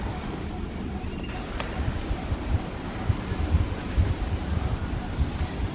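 Steady outdoor background noise with irregular low thumps and a few very short, high chirps.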